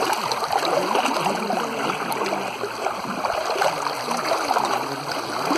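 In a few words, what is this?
lapping water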